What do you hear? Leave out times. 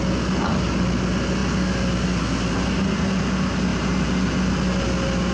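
Takeuchi TB105C mini excavator's diesel engine running loud and steady at close range.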